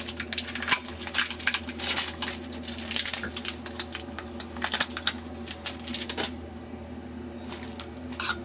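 Tape being peeled off a glass mirror: a dense run of crackling and clicking for about six and a half seconds, then a few scattered clicks as the glass is handled, over a steady low hum.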